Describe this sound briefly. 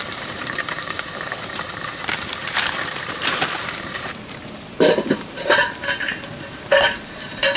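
A piece of meat frying and sizzling in oil in a pan.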